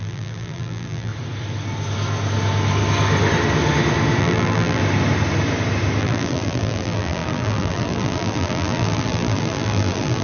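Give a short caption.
Engine of a white GMC stretch limousine running as the limo pulls slowly forward.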